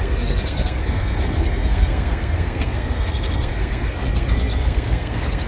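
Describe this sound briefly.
Vinous-throated parrotbills calling.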